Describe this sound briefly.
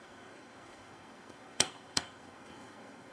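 Scattered small sharp clicks and taps of a plastic spudger and fingers pressing on the phone's circuit board and metal shields, about seven in all.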